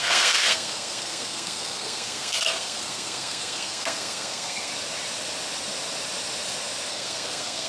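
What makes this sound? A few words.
rustling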